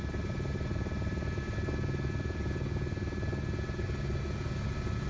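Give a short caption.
Helicopter in flight heard from inside the cabin: a steady, loud low rotor beat with a constant high turbine whine.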